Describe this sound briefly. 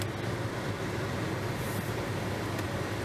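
Steady road and engine noise inside the cabin of a moving car, a constant low drone.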